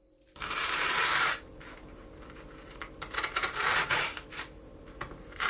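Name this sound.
clicks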